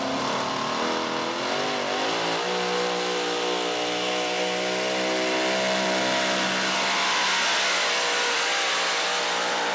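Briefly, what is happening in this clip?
Supercharged engine of a modified 4x4 pulling truck at full throttle while pulling a sled.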